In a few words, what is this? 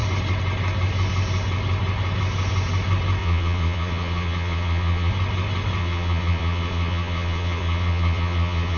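irrigation motor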